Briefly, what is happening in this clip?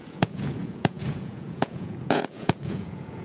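Beraq fireworks shells bursting.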